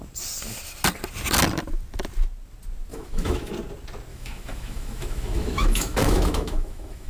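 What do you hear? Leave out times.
Camera being handled and moved about, rubbing and knocking against its microphone.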